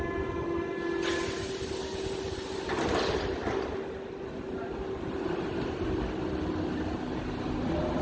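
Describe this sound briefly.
Berlin U-Bahn large-profile train departing.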